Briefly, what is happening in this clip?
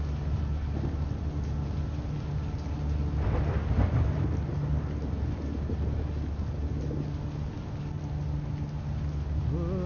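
Heavy rain falling steadily over a low rumble of thunder.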